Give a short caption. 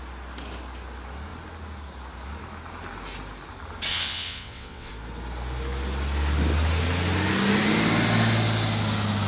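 LiAZ 5292.67 city bus.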